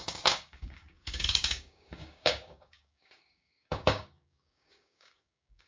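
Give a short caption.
Handling clatter: multimeter test leads and a plastic BMW N54 boost-control solenoid with its vacuum hose being put down and picked up on a wooden floor.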